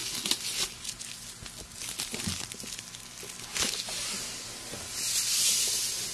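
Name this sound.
microphone rubbing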